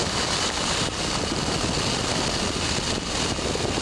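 Ultralight trike's engine and pusher propeller running steadily, with heavy wind rushing over the microphone in the open cockpit.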